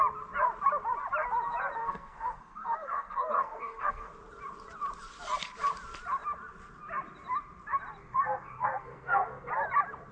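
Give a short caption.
A pack of deer hounds baying on the trail of a deer, many short overlapping cries going on and on.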